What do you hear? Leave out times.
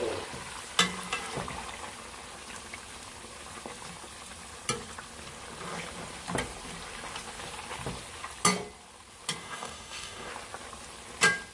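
Pork chunks sizzling and bubbling in lard and juices in an enamelled Dutch oven, while a metal slotted spoon stirs them, scraping and clinking against the pot.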